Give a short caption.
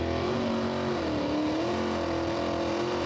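Pulling pickup truck's engine at full throttle dragging a weight-transfer sled.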